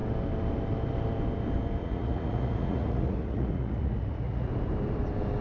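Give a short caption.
Triumph Street Triple S 660 cc inline three-cylinder engine under hard acceleration.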